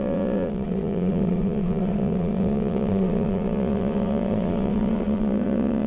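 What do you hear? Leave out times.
Honda Civic Type R EP3's 2.0-litre four-cylinder engine heard from inside the cabin, holding a steady note that climbs slowly in pitch.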